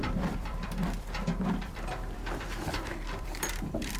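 Horse eating feed from a bucket inside an aluminum stock trailer: a run of small, irregular clicks, knocks and rattles.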